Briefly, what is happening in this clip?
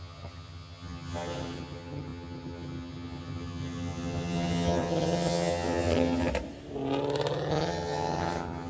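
Ford Mustang accelerating hard past.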